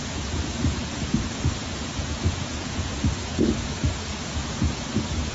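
Human heartbeat heard through a stethoscope chest piece on the chest: faint, regular lub-dub double thumps, a little under one per second, over a low steady hum.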